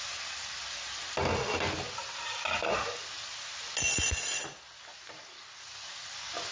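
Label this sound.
frying pan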